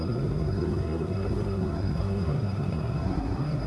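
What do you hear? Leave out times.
Helicopter engine and rotor running, heard from inside the cabin: a loud, steady drone with thin steady whining tones above it.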